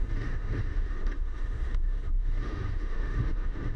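Motorcycle riding along with its engine running, mixed with steady wind rushing over the microphone.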